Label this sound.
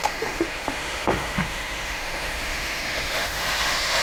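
stir-frying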